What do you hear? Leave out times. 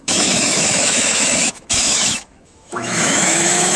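Electric drill with a Forstner bit boring into a hardwood block in three short bursts.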